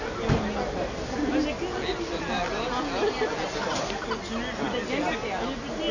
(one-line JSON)
{"title": "Saint-jean-pied-de-port (marché)", "date": "2010-07-12 11:32:00", "description": "public market, marché", "latitude": "43.16", "longitude": "-1.24", "altitude": "172", "timezone": "Europe/Paris"}